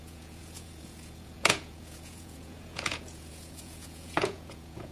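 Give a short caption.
Carrots being set down one by one into a clear plastic storage box with a plastic drainer rack.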